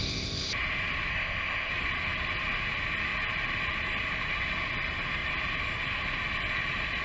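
Jet ski engine running steadily, pumping water up the hose to a flyboard, heard from on board. Its tone changes abruptly about half a second in.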